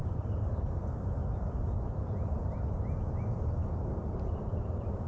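Steady low outdoor rumble with no clear pitch. About two seconds in, a bird gives four short rising chirps in quick succession.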